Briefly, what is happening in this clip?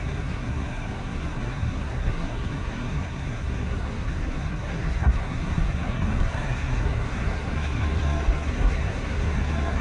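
Speedboat outboard motor running at speed: a steady engine drone under a rush of wind and water.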